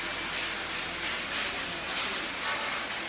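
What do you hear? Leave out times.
Loud, steady hissing din of a busy metal fabrication workshop with many workers at work on steel frames, with faint irregular knocks through it.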